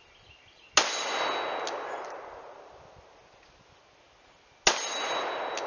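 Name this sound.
revolver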